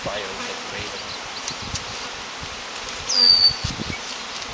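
Honeybees buzzing in flight around newly installed hives, a steady hum. About three-quarters through, a short high whistle falls in pitch.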